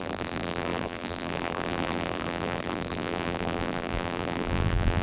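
Insects trilling with one steady, high-pitched tone, with a few short chirps in the first half and a low rumble coming in near the end.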